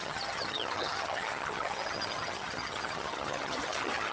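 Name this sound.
stream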